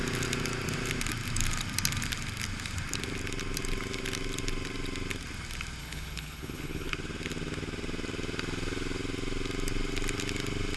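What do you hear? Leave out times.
Kawasaki Ninja 300's parallel-twin engine accelerating and shifting up through the gears.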